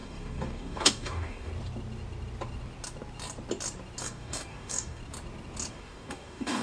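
Light metallic clicks and taps from hand assembly work on a Solex moped engine's fuel hoses and brass fittings. There is one sharper click about a second in, then a run of small ticks, about two or three a second.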